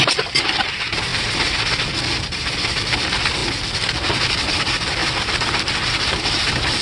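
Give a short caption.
Steady scratchy rubbing of an abrasive pad scrubbed by hand over the steel blades of vintage grass shears.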